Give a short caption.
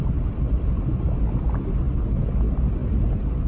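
Underwater ambience: a steady, deep low rumble of moving water with a softer hiss above it, and a few faint short blips like small bubbles now and then.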